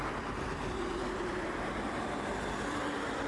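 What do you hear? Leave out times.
Steady road traffic noise: cars passing with engine and tyre noise over a heavy low rumble.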